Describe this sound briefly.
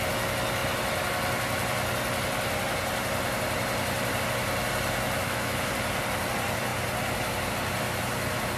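Heavy asphalt paving machinery running steadily: a constant diesel engine rumble under a broad hiss. A thin steady whine comes up in the latter part.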